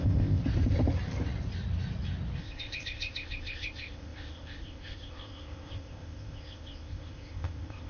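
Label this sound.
bird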